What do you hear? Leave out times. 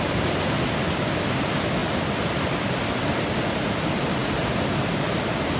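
Steady rushing of a river's whitewater rapid.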